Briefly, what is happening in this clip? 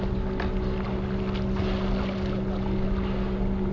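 Boat engine running steadily, an even low hum that holds one pitch throughout.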